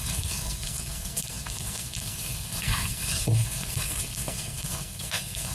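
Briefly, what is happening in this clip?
A cloth wiping marker ink off a glass lightboard: a steady rubbing hiss broken by irregular short scrubbing strokes.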